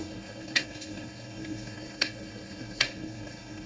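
Bonfire of burning pallets and scrap wood crackling, with a few sharp pops scattered over a steady low background.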